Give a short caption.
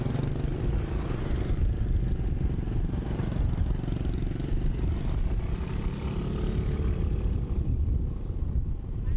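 Small motorcycles and scooters riding past on a road, engines running, over a loud, rough low rumble.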